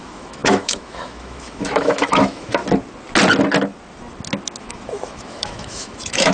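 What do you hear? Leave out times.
Wooden cover of an antique hand-crank sewing machine being handled.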